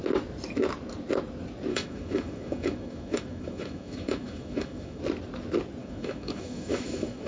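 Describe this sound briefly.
A person biting and chewing a lump of dry clay: irregular sharp crunches, a few of them much louder bites.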